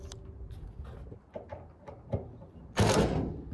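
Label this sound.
impact driver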